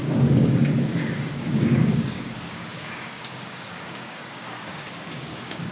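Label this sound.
rumble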